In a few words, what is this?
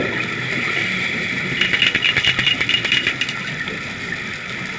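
scuba bubbles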